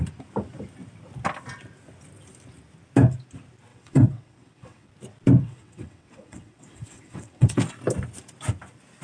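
Irregular light taps and knocks, with three louder short hollow thumps about three, four and five and a half seconds in.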